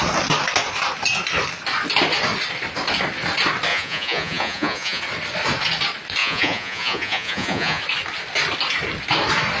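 Large hailstones pelting the street and parked cars in a heavy storm: a loud, dense, irregular clatter of many small impacts that does not let up.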